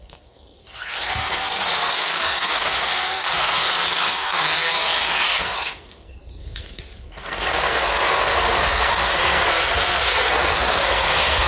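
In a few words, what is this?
chainsaw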